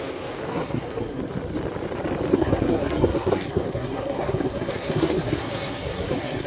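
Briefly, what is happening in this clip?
Appenzeller Bahnen rack train running, heard from a window of the moving car. The motor and gear drive hum steadily.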